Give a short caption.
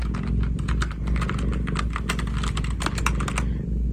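A cat purring steadily as it is stroked, a continuous low rumble.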